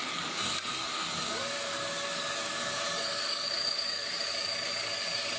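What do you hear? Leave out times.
Wabeco F1200 bench milling machine running, its spindle whining steadily as a 16 mm HSS end mill cuts a cast part.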